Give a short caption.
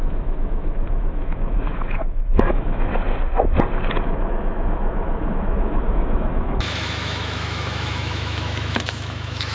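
Car tyre squashing plastic drink bottles.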